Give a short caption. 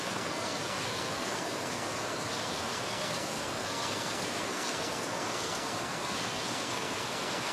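Steady rush of creek water tumbling over rocks, a loud, even hiss that never changes.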